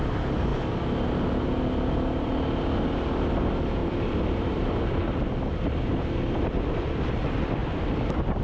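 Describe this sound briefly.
A motor vehicle travelling along a road, its engine running under steady wind noise on the microphone.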